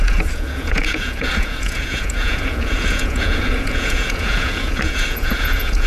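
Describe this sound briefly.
Mountain bike clattering and rattling over a bumpy gravel trail at speed, with tyre crunch and a steady wind rumble on the microphone.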